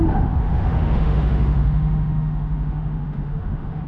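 Road traffic: a car passing close by, its tyre and engine noise swelling about a second in and then fading, over a steady low rumble.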